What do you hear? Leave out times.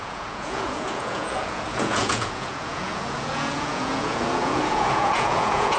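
Electric tram pulling away from a stop.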